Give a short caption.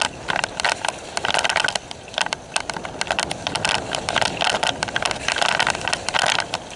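Mountain bike clattering down a rough dirt trail: a fast, irregular rattle of clicks and knocks as it runs over bumps and roots.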